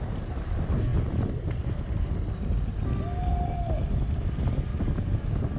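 Wind rushing over the chest-mounted GoPro's microphone as a BMX bike speeds downhill, a steady loud low rumble. A brief, faint held tone sounds about three and a half seconds in.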